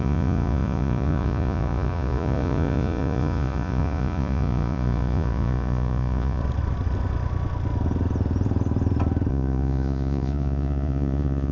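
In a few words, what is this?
motorcycle engine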